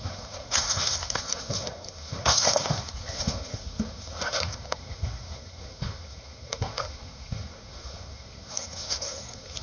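Hand scraping and digging at dry dirt and twigs: irregular crunching and crackling with sharp snaps, the loudest about one second and nearly two and a half seconds in.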